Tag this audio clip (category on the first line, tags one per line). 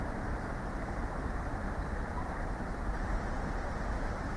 Soundscapes > Nature
field-recording
phenological-recording
soundscape
Dendrophone
nature
alice-holt-forest
modified-soundscape
sound-installation
artistic-intervention
data-to-sound
natural-soundscape
raspberry-pi
weather-data